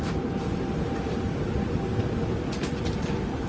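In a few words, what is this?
background rumble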